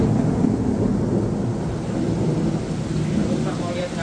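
Heavy rain falling, with a steady low rumbling noise.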